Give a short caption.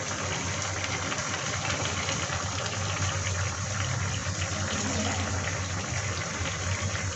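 Chickpea curry bubbling as it simmers in a frying pan: a steady soft bubbling hiss over a low hum.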